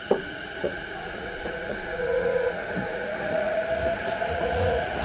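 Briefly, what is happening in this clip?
Interior of a JR E233 series 5000 electric train car starting off and gaining speed: a steady motor hum with tones that grow louder and edge upward, over a low rumble.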